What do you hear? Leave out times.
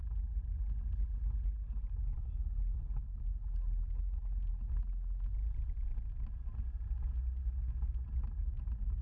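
Steady low rumble of a motorbike ride: the engine running under loud, wavering wind noise on the microphone.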